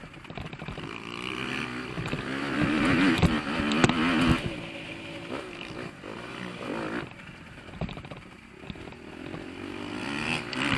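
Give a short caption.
Motocross bike engine revving hard and easing off again and again as it is ridden over a dirt track, heard from a camera mounted on the bike, with several sharp knocks along the way.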